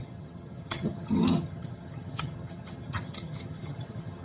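Eating sounds: a fork clicking on a plate and mouth clicks from chewing, scattered at uneven intervals over a low steady hum, with one short voiced hum about one and a half seconds in.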